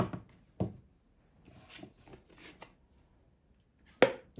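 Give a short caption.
Kitchen food-prep sounds: about five sharp knocks spaced irregularly, with quieter clicks and rustles between them.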